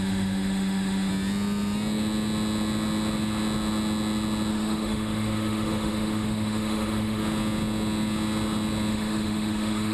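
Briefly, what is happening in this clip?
Radio-controlled model airplane's motor and propeller running steadily in flight, heard from a camera on the airframe right beside the propeller.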